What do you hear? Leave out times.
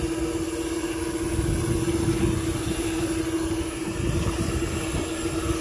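Electric deep-drop fishing reel running steadily, winding the line up, with a constant motor hum. Gusting wind rumbles on the microphone underneath.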